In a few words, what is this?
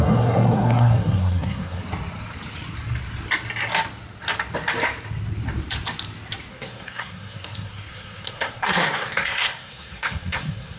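cricket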